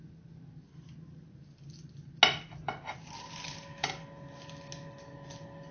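A metal kitchen knife clinking against a ceramic plate: one sharp clink about two and a half seconds in, then a few lighter clinks and taps.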